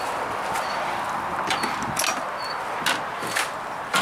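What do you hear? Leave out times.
Footsteps and knocks as someone climbs the entry steps into an RV and goes through its door.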